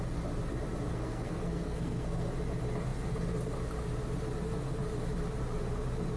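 Steady low engine rumble, like a boat's motor running, with a faint steady whine above it, heard through a TV's speaker.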